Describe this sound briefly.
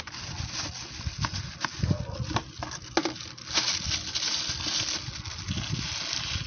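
Clear plastic wrapping crinkling and rustling as a flashlight is lifted out of a cardboard box and handled inside its bag, with scattered light taps and clicks.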